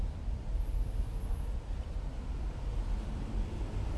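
Steady low background rumble with a faint hum under it, with no distinct sound rising above it.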